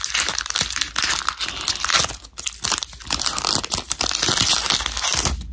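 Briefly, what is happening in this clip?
Pokémon TCG booster pack's foil wrapper being torn open and crinkled in the hands.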